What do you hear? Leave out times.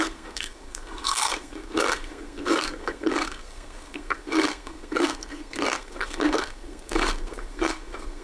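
Close-up eating sounds.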